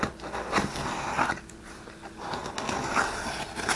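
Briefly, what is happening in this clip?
Cardboard shipping box being handled, flaps rubbing and crackling with scattered sharp clicks as an arm reaches inside it. A cluster of knocks.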